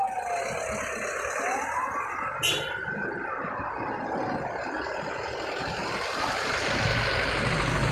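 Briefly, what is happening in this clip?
Vehicle siren wailing.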